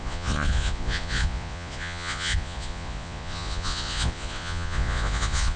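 A knife blade whittling a wooden stick: a series of uneven short cutting strokes as shavings are sliced off, with a few sharp clicks among them.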